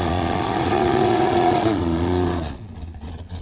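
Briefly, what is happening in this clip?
Drag-racing Camaro's engine running with a loud, steady low rumble, heard from inside the car.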